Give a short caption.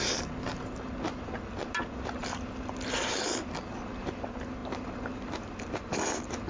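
Wooden spoon and fork clicking and scraping through a tray of meatballs, noodles and chili sauce as the food is mixed, with a faint steady hum underneath.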